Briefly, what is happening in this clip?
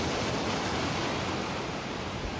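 Atlantic Ocean surf on a calm evening.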